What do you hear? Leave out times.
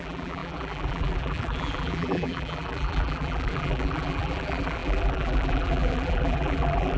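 City street traffic.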